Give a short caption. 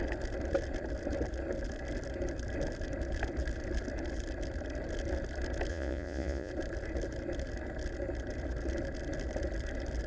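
Steady rumble and rattle of a mountain bike ridden over a cobblestone track, full of small clicks from the bumps, with a low buffet of wind on the microphone.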